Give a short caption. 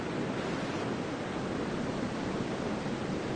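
Sea surf breaking on a sandy beach.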